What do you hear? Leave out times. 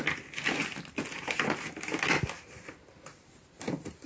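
Fabric rustling and scratching from two kittens play-fighting on a cloth cat bed.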